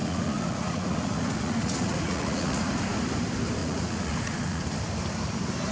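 Steady low background rumble with a few faint ticks.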